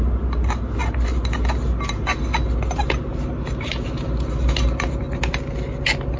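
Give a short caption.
Plastic stick-pack pouch of juice concentrate crinkling and crackling with irregular sharp clicks as it is squeezed out into a glass.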